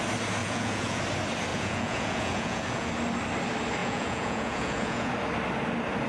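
Tokaido Shinkansen bullet train pulling slowly into a station platform: a steady rolling rumble and hiss from the passing cars, with a faint low hum that comes and goes.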